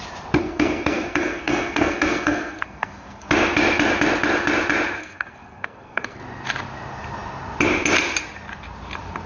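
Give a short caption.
Metal tools clicking against engine parts.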